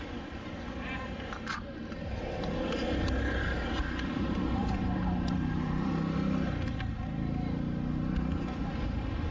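A small motor scooter's engine running as it rides past close by, growing louder about two and a half seconds in and staying strong through the middle before easing off near the end.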